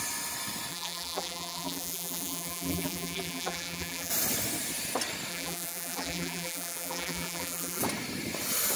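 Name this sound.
steam locomotive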